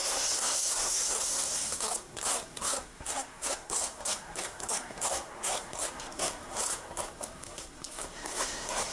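Table knife scraping margarine across a slice of dry toast: a steady run of short rasping strokes, a few each second.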